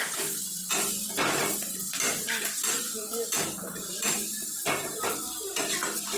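A metal spatula stirring food frying in a wok, knocking against the pan about every two-thirds of a second over a steady sizzle.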